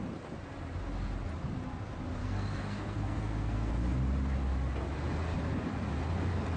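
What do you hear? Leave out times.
Diesel engines of Caterpillar crawler excavators and ten-wheel dump trucks running together at a dig.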